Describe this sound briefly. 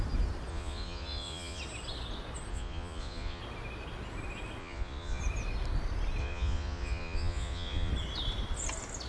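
Outdoor ambience of small birds chirping and trilling over a steady low rumble of wind on the microphone.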